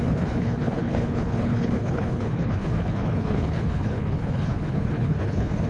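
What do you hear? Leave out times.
Kawasaki Versys 650 parallel-twin engine through a Giannelli aftermarket exhaust, heard from the rider's seat at speed.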